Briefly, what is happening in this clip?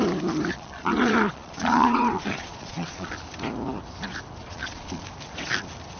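Bedlington Terrier puppies and their mother play-fighting, giving short, repeated dog vocalizations, yips and play noises, in quick runs.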